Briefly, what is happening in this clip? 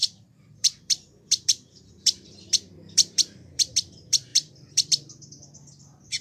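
Male village indigobird (Vidua chalybeata) calling.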